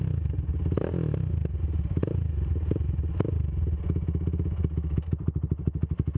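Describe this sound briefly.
Honda CR85 big-wheel's 85 cc two-stroke single-cylinder engine running close to the microphone, revving up and down with rapid firing pulses.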